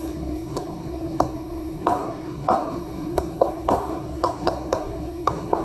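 About a dozen sharp, short knocks at uneven intervals, loudest around the middle, over a steady low electrical hum.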